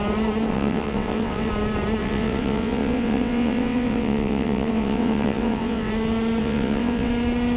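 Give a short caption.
125cc two-stroke racing kart engine heard onboard, revving hard on the straights and falling in pitch as it slows for corners.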